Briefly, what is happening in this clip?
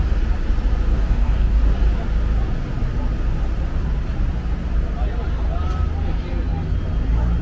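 Busy city street traffic.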